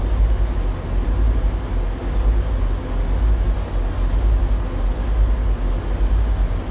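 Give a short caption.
Class 170 Turbostar diesel multiple unit's underfloor diesel engines idling with a steady low rumble.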